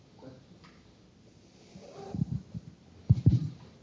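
A quiet room with faint, indistinct voices, then a few short dull thumps a little over three seconds in, two of them close together and the loudest sound here.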